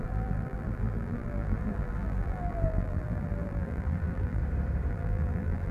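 A bogged four-wheel drive's engine running with a steady low rumble, joined by a whine that slowly rises and falls in pitch as its winch pulls under load against an anchor buried in the sand.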